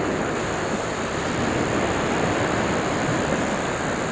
Cape Tribulation, QLD, Australia - dusk on myall beach
sound from my film "Dusk To Evening On Myall Beach".
microphone was placed on the sand facing the forest which gives an odd sound to the recording.
recorded with an AT BP4025 into an Olympus LS-100.
Cape Tribulation QLD, Australia, 1 January 2014